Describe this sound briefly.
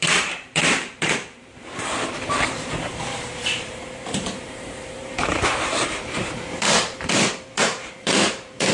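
A baby banging on a hardwood floor.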